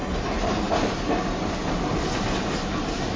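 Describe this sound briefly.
Tosaden streetcar running, heard from inside the car: a steady rumble of wheels on rail.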